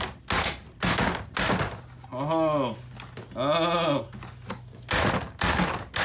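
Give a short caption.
Claw hammer striking the plastic ball housing of a Dyson ball upright vacuum.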